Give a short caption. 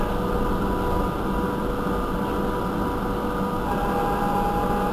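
Irisbus Cristalis ETB12 trolleybus standing still with its electrics running: a steady hum and whine made of several fixed tones over a low rumble.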